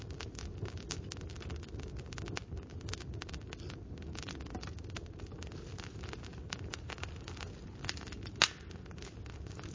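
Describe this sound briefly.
Wood campfire crackling.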